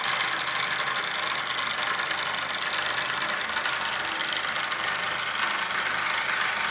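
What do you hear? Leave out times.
Small electric motors of a homemade model combine harvester running steadily, turning its reel and cutter through a belt and pulley.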